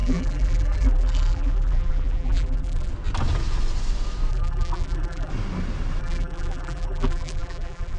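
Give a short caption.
Small refuse truck's diesel engine running as it drives slowly, heard from inside the cab, with a few knocks and rattles.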